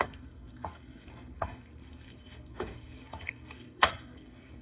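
Spoon stirring raw ground beef mixed with flour and water in a stainless steel pan, heat not yet on: wet squelching with a sharp knock of the spoon against the pan about once a second, the loudest a little after three and a half seconds in.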